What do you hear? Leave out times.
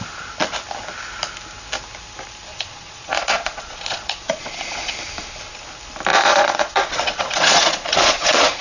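Hands handling a cardboard LEGO set box: scattered clicks and taps of fingers on the card.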